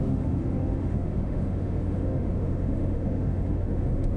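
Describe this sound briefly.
Car engine and tyre noise heard from inside the cabin while driving up a mountain road, a steady low drone.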